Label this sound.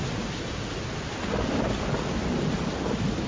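noise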